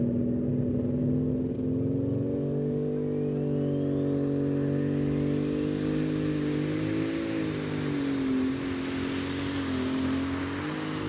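Super Stock pulling tractor's turbocharged engine running flat out under load during a pull, its pitch holding high and nearly steady with slight wavers. A high whine climbs over several seconds, and the engine drops off right at the end as it comes off the throttle.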